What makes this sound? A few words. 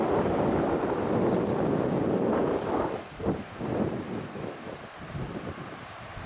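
wind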